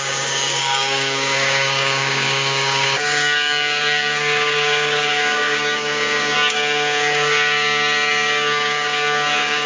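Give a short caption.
Home-built mini CNC router milling thin plywood with a 3 mm bit: the spindle runs steadily while the axis motors drive the cut, giving a steady mix of whining tones over cutting noise.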